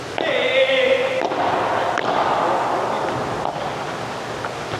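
Padel rally: sharp knocks of the ball off the rackets and court, about one a second, beginning with the serve, over crowd noise and a voice.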